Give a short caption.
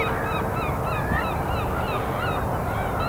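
Outdoor ambience of a steady rushing background noise with birds calling.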